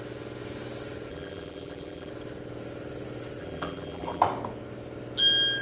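A few small clicks of clip leads and metal being handled, then, about five seconds in, a magneto-timing buzz box starts sounding a steady high-pitched tone. The tone is its signal across the magneto's breaker points, used to find the exact moment the points open.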